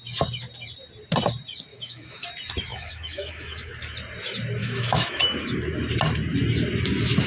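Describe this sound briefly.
Kitchen knife chopping and slicing tomato on a thick wooden cutting board.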